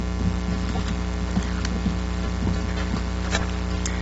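Low, steady electrical mains hum in the lectern microphone's sound chain, with a few faint short clicks scattered through it.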